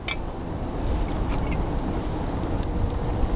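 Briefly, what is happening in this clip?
Metal cookware clinking as a small pot and kettle are handled at a campfire.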